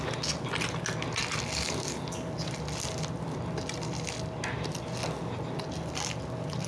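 Chewing and crunching of crispy fried chicken wings, with many small crackles and clicks scattered throughout as a wing is picked apart by hand.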